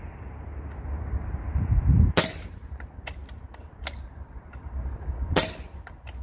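Gamo Boxer bullpup PCP air rifle firing twice, two sharp cracks about three seconds apart, with lighter clicks of the bolt being worked between shots.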